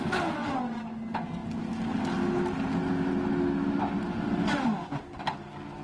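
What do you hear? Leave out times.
Tigercat LX830D tracked feller buncher's diesel engine and hydraulics running hard as the machine works trees.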